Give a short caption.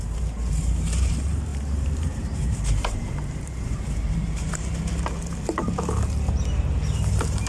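A dry block of dirt being crumbled by hand, fine powder and grit pouring and pattering into a tub.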